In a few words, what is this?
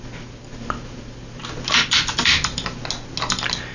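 computer keyboard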